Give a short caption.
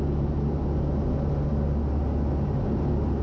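Single-engine light aircraft's piston engine and propeller running at takeoff power, heard inside the cockpit through the takeoff roll, liftoff and climb.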